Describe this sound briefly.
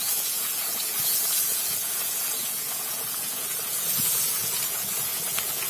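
Small masala-coated red snapper (sankara meen) frying in hot oil in a small pan, a loud steady sizzle.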